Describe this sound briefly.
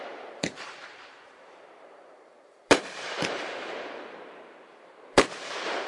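Caliber 'World Champion' 500g firework cake firing shot after shot.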